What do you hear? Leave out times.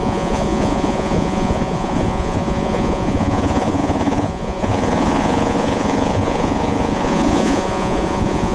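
A small vehicle's engine running while riding along a dirt road, heavy wind rumble on the microphone and tyre noise underneath.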